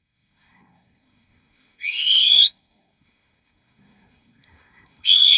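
Two short human whistles used to drive cattle: the first rises in pitch; the second, about three seconds later, holds and then falls away.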